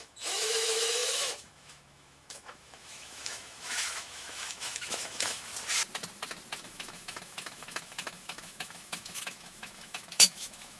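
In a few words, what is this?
cordless drill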